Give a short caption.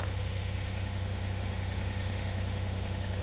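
2009 John Deere 35D mini excavator's diesel engine running steadily at idle, with a constant whine over the low hum.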